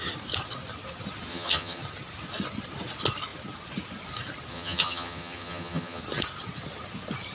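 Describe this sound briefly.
Small scissors snipping wool, trimming the yarn pom-poms on a hand-woven bag.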